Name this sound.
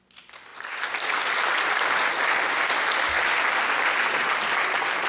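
applause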